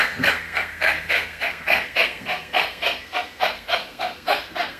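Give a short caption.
Sound of a Trix HO-scale model steam locomotive.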